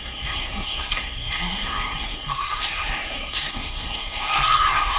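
A goat bleating a few times, the longest call near the end.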